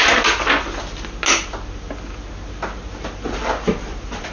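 Handling noises as a paper cutout and a mug are held and moved: a short rustle at the start, one sharp tap about one and a half seconds in, then a few faint rustles and taps.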